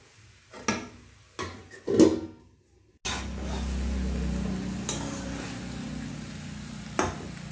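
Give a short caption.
Metal spatula clanking and scraping against a metal kadai while broccoli, tomato and capsicum are stir-fried.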